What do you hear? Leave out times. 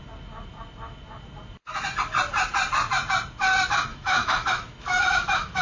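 Male green junglefowl calling: a few faint calls.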